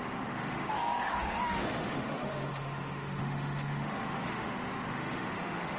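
Loud, rough vehicle engine noise, running steadily, with a short wavering tone about half a second in and a few sharp clicks.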